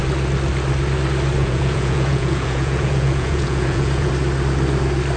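Motorboat under way at steady speed: the engine is a constant low drone, with a rush of water and wind over it.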